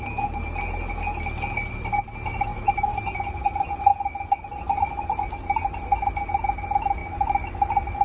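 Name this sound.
sheep bells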